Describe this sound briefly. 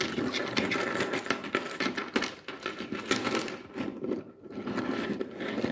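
Articulated 3D-printed flexi wolf toy, its chain of jointed plastic segments clicking and rattling as it is flexed and walked across a tabletop. The rattling is irregular, with a few brief pauses.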